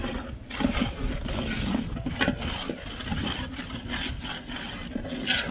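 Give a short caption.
Long metal ladle stirring salt into thick masala gravy in a metal cooking pot. It scrapes and rubs along the pot.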